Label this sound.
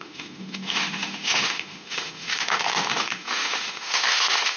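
plastic bag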